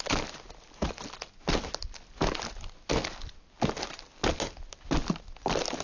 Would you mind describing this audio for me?
Sound effects > Human sounds and actions
Warlking on dry bark crunch (woody gravel) XY 2
Subject : Hand held recording of me walking on some tree bark and dusty ground in a barn where we keep the wood. Date YMD : 2025 04 22 Location : Gergueil Indoor, inside a barn where we keep the wood. Hardware : Tascam FR-AV2 Rode NT5 XY mode. Weather : Processing : Trimmed and Normalized in Audacity.
foot, foot-steps, FR-AV2, NT5, Rode, Walking, woody